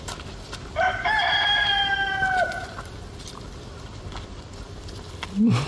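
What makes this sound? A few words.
rooster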